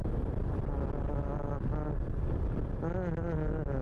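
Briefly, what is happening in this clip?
Royal Enfield Meteor 350's single-cylinder engine running steadily at cruising speed under a heavy rush of wind on the microphone.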